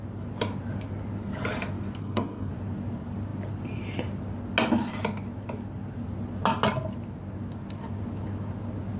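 Kitchen utensils clinking and scraping against a baking tray as egg-and-vegetable batter is spooned into its cups: a handful of separate clinks spread out over several seconds, over a steady low hum.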